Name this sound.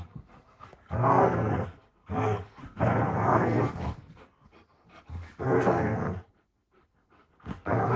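dog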